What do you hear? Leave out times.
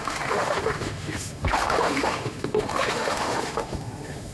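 Shallow seawater sloshing and splashing in irregular bursts around someone wading.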